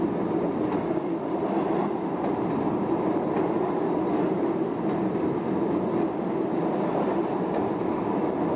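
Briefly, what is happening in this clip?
Train passing on a railway bridge directly overhead, heard from beneath the deck: a loud, steady noise of wheels running on the rails.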